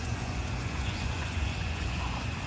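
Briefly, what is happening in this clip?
Steady low rumble and hiss of a city waterfront, with a thin, steady high whine and a few faint chirps.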